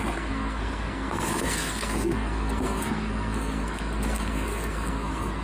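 Cardboard shoebox being handled and lifted out of a cardboard shipping carton: rustling and scraping of cardboard, a light knock and then a sharper one about two and a half seconds in, the loudest sound.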